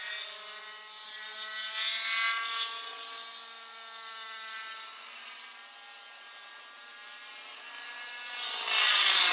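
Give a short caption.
Nitro-engined Raptor radio-controlled helicopter in flight: a high engine-and-rotor whine that rises and falls in pitch with throttle and distance. It is faint while the helicopter is far off.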